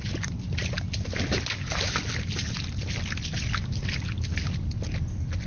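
Footsteps splashing through shallow floodwater on a paved path: an irregular run of slaps and sloshes, busiest about one and a half seconds in, over a steady low rumble.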